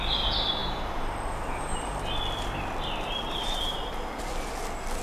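Outdoor ambience: a steady background hiss with birds chirping faintly now and then. There are short high calls near the start and again about halfway through.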